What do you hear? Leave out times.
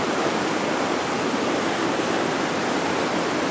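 Whitewater river rapids rushing steadily, a loud, even roar of churning water.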